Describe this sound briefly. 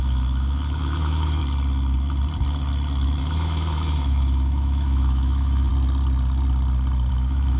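Ferrari 488 Pista's twin-turbo V8 idling steadily at a standstill, a low even engine note with no revving.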